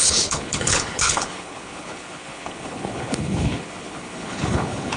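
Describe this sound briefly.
A steel cup pressing graham cracker crumbs into a metal cake pan, with scattered scrapes and light metal-on-metal knocks.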